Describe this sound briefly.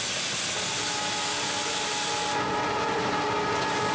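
WDM3A diesel locomotive running at speed, heard from its cab: a steady, loud rush of wind and running noise.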